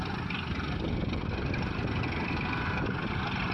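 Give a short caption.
ChME3 diesel shunting locomotives, each with a six-cylinder ČKD diesel, working a loaded freight train.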